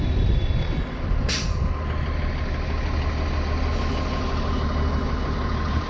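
City bus at a stop, its engine idling with a steady low hum, and a short hiss of released air from its air system about a second in.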